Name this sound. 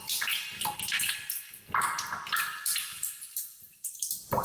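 water drip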